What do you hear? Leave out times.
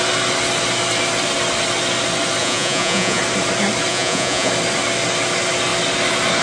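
RevAir vacuum blow dryer running steadily.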